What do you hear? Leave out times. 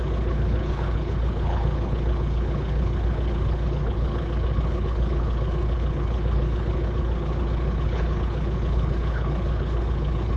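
Steady low rumble and hum of idling vehicle engines.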